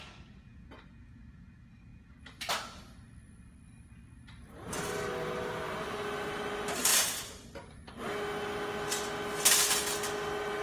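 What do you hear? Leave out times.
Schroder SPB 3200/3 hydraulic CNC folding machine cycling through a fold.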